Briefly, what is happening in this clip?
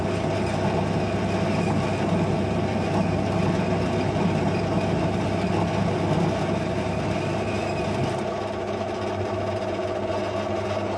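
Metal lathe starting abruptly and running steadily while a parting tool cuts off a stainless steel sleeve.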